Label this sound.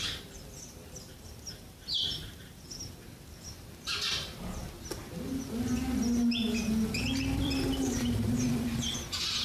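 sparrow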